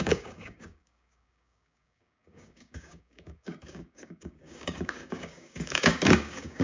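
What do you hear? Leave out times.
Scissors scraping and snipping through packing tape on a cardboard shipping box.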